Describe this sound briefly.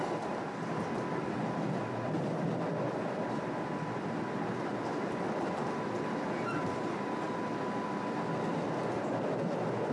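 Kintetsu 7000 series electric train (set HL07, Mitsubishi IGBT-VVVF) running between stations, heard from inside the car: a steady loud rumble of wheels on rail with scattered knocks from the track.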